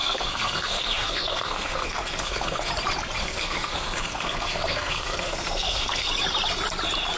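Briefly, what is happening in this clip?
Steady trickling of a stream, with occasional short bird chirps over it.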